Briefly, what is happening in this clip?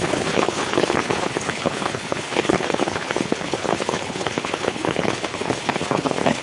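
Heavy tropical rain falling steadily, a dense, unbroken spatter of many close drop impacts.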